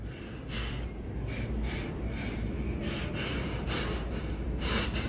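A man's quiet breaths through the nose: several short puffs of air about a second apart.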